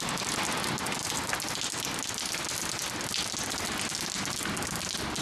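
Steady rain, with many sharp, irregular drop ticks landing close to the microphone.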